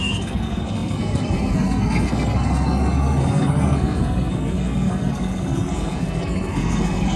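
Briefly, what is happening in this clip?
A bus engine running as the bus drives slowly past through the lane, over steady road-traffic rumble.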